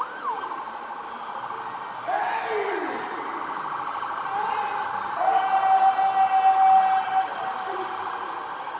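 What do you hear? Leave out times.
Emergency vehicle siren sounding continuously on a fast rising-and-falling yelp.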